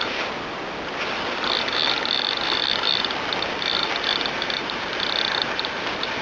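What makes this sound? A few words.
fishing reel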